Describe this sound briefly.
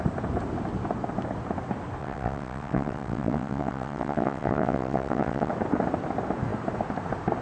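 Fireworks going off.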